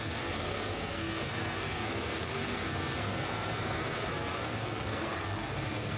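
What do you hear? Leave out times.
Engines of several demolition derby cars running together in a steady, dense mix.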